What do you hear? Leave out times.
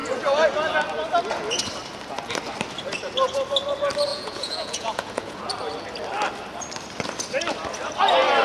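Futsal ball being kicked and bouncing on a hard court, sharp knocks scattered through.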